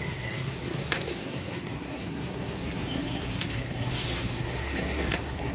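Plastic jelly cups clicking against each other and a thin plastic bag crinkling as the cups are bagged, a few sharp clicks over a steady low hum.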